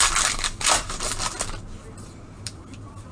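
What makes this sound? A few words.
card pack wrapper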